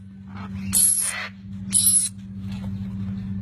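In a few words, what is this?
parrot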